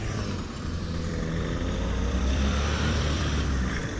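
Motorcycle engine running steadily at low revs while rolling slowly, a little louder midway through.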